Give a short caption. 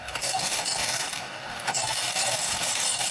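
Coin dispenser of a laundromat payment terminal paying out coins.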